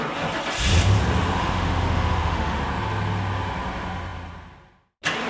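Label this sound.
car engine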